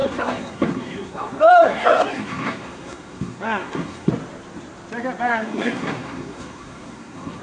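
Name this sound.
voices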